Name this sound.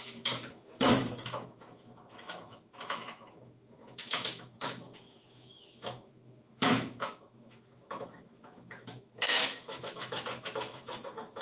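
hand tools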